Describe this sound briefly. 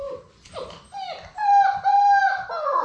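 Labrador Retriever puppy whining: a few short whimpers.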